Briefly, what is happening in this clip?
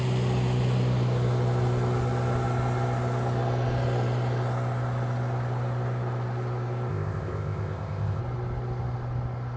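Outboard motor running with a steady hum.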